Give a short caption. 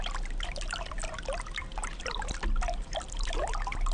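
Running water trickling and pouring steadily, full of quick gurgling bubble notes over a low rumble.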